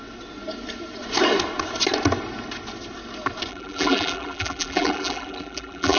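Tennis rally: rackets striking the ball and the ball bouncing on the court, a sharp pop about every second, starting with the serve about one and a half seconds in.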